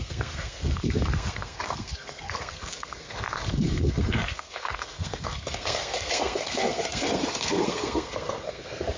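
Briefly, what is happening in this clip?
Irregular low rumbles and thumps with some rustling, the kind of wind and handling noise a phone microphone picks up outdoors.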